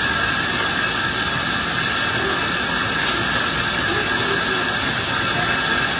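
Kitchen faucet running steadily, its stream splashing into a stainless steel sink with an even hiss.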